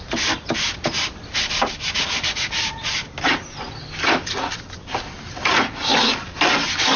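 Sandpaper rubbed by hand over the edges of wooden drawers in quick back-and-forth strokes, about three a second, smoothing down the unevenness of warped drawers.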